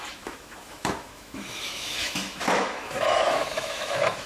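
A spatula stirring thick tomato gravy in a cast-iron pot, scraping and rubbing along the pot, with a couple of sharp knocks against it about one second and about two and a half seconds in.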